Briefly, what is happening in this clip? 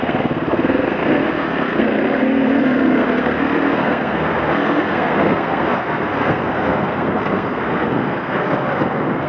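A 2011 KTM 350's four-stroke single-cylinder dirt-bike engine under way, its note rising and falling with the throttle.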